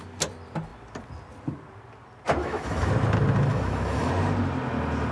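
Mercedes-Benz 'DüDo' van engine being started: a few light clicks of the key and dash switch, then about two and a half seconds in the engine catches and runs steadily at idle.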